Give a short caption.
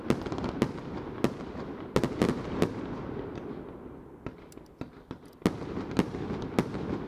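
Aerial fireworks going off in a rapid barrage.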